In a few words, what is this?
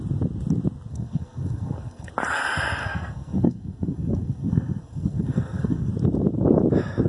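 footsteps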